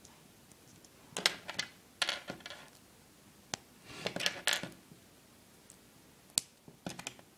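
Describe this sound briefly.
Small plastic Lego droid figures being handled and set down on a wooden tabletop: scattered light clicks and clattering in several short clusters.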